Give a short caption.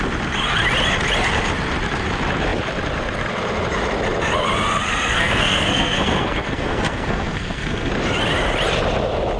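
Traxxas Sledge RC truck driving on asphalt, heard from a camera mounted on it: heavy rumble from tyres and wind on the microphone, with the brushless motor's whine rising and falling repeatedly as the throttle is worked.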